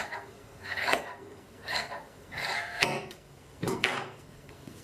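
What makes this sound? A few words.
scissors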